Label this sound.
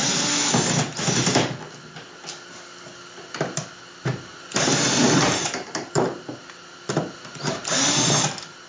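cordless drill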